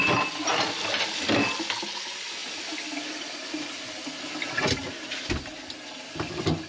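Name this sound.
sink water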